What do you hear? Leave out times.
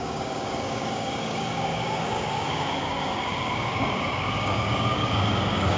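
Osaka Metro 66 series subway train pulling out of an underground station.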